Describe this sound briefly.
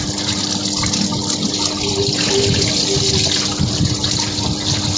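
Pressurised jet of flushing oil spraying from a hand-held hose nozzle into the open compartment of a power transformer's on-load tap changer, splashing over the diverter parts.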